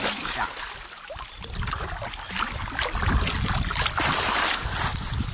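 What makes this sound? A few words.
wind and water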